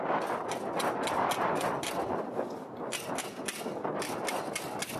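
Hand tool clicking on the metal leg of a windmill tower, in short irregular runs of sharp clicks, with wind noise behind.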